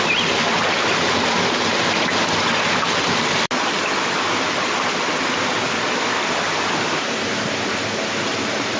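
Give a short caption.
Shallow rocky stream flowing and splashing over stones as a steady rush of water.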